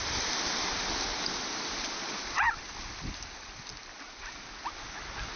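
Waves washing over a shingle beach in a steady hiss, with a dog giving one short, high-pitched bark about two and a half seconds in and a faint second yip near the end.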